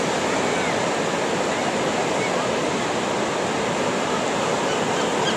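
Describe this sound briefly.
Steady wash of shallow surf on a sandy beach. Over it are two runs of quick, high, repeated bird calls.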